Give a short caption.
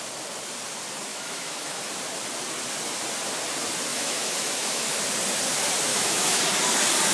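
Rushing water.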